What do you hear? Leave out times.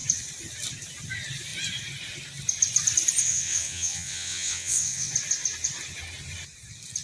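Outdoor nature ambience: short runs of rapid, high-pitched clicking trills, with a few bird chirps over a low steady hum.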